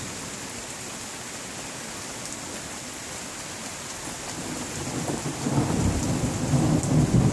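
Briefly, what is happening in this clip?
Steady rain with rolling thunder.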